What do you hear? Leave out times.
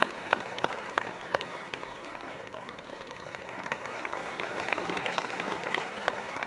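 Audience applauding, with sharp individual claps standing out from the steady clapping.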